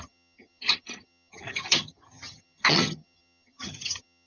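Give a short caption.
Small beach finds, hard plastic sand-mold toys and bits of metal, being set down on a glass tabletop: a string of knocks and taps.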